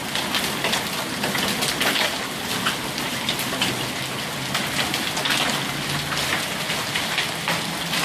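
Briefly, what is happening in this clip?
Heavy thunderstorm rain falling steadily on pavement, standing water and lawn. Frequent sharp splats of single drops land close by, over a constant hiss.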